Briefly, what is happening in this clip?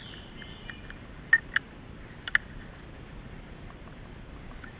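Scattered sharp metallic clicks and taps of a chainsaw chain and its filing guide being handled during hand sharpening, some in quick clusters of three or four.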